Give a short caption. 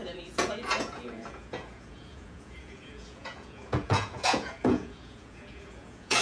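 Clean dishes and cutlery from a dishwasher clinking and clattering as plates and bowls are stacked onto cabinet shelves. The sharp clinks come in irregular bursts.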